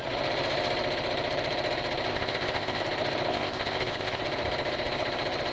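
Sewing machine running at a steady speed, stitching a seam through the cloth of a mask. It starts right at the beginning and stops at the end.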